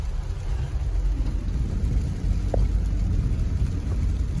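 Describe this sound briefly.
Heard from inside a Toyota Prius driving through a downpour on a flooded street: a steady low rumble of the car and its tyres in the water, mixed with the hiss of heavy rain on the car.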